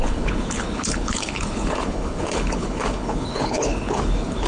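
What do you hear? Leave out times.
Close-miked chewing of a mouthful of spicy Thai papaya salad with rice vermicelli noodles: wet chewing and biting with many short sharp clicks throughout.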